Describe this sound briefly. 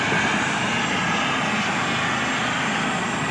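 Light helicopter running on the ground with its rotor turning: a loud, steady rushing drone of turbine and rotor.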